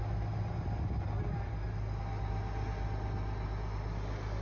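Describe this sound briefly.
The barge-mounted crane's engine runs steadily with a deep hum while the crane holds a cabin cruiser of over 20,000 pounds in its slings.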